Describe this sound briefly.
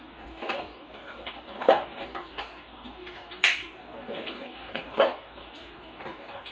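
Irregular knocks and clatter of kitchen items being handled and set down on a counter.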